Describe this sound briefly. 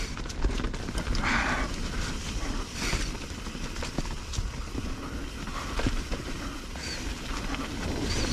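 Mountain bike rolling over a rough dirt trail: tyres running over the ground and the bike clattering and knocking over bumps, with steady wind rumble on the microphone.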